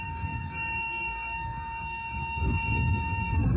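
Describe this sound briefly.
UK level crossing flat-tone audible warning alarm sounding as one steady, unbroken tone.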